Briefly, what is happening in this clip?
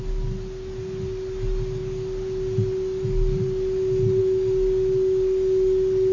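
Clear quartz crystal singing bowl rimmed with a wand, giving one pure, steady tone that swells gradually louder and wavers slowly in volume.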